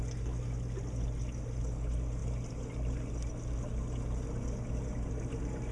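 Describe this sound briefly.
Reef aquarium water pouring and trickling steadily over a constant low hum.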